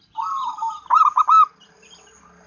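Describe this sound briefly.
Zebra dove (perkutut) cooing: repeated phrases of soft falling coos and louder, rapid stuttering coos.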